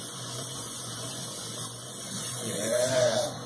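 Handheld gas torch flame hissing steadily on a crucible of molten silver, cutting off right at the end as the torch is shut off.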